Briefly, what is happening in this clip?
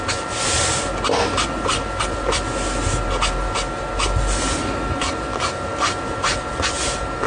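Brush-tip art marker stroking across toned paper in quick, repeated shading strokes, faint and scratchy.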